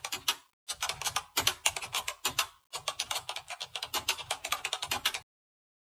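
Computer keyboard typing: quick runs of key clicks in three stretches with short pauses between, stopping about a second before the end.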